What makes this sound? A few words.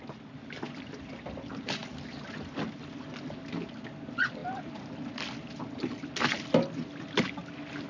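boat hull waves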